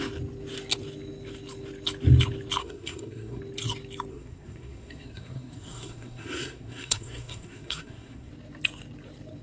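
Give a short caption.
Close-up crunching and chewing of mouthfuls of soft freezer frost: irregular, crispy crunches one after another.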